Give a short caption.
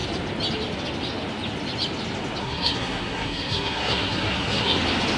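A flock of Eurasian tree sparrows chirping, many short overlapping calls.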